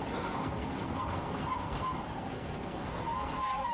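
Hiroden 100-type tram car 101, a Taisho-style streetcar, running along street track, heard from inside the wooden car: a steady rumble of wheels on rail, with a faint wavering whine above it.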